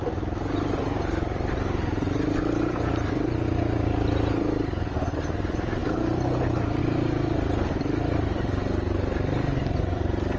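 Honda motorcycle engine running steadily at low revs, the pitch rising and dipping a little with the throttle.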